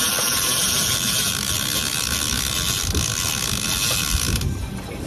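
Fishing reel giving a fast, dense ratchet clicking while a hooked mahi-mahi is reeled in. It cuts off about four and a half seconds in.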